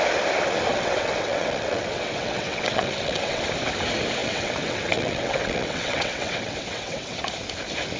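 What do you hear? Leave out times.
Mountain bike riding along a flooded, muddy lane: tyres swishing through mud and standing water, with wind rushing over the microphone and occasional knocks and rattles from the bike over bumps.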